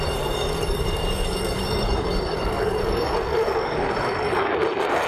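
F-16 fighter jet's Pratt & Whitney F100 turbofan, loud and steady, with high whining tones over a deep roar as it passes low. About four and a half seconds in, the whine drops away and a broad rushing roar takes over as the jet climbs away with afterburner lit.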